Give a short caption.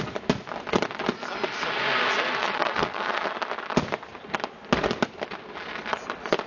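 Professional aerial fireworks display: a rapid, irregular run of shell launches and bursts.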